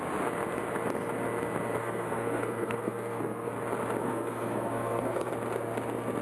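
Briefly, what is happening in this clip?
Many fireworks and firecrackers going off at once in a dense, unbroken din, with no single bang standing out, over a steady low hum.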